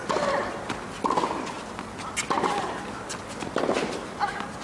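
Tennis rackets striking the ball back and forth in a doubles rally, a sharp hit about every second and a quarter, each echoing briefly.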